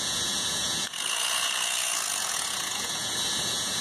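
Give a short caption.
Electric fillet knife running steadily as it skins a fish fillet.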